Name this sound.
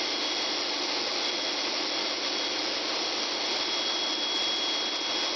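engine room machinery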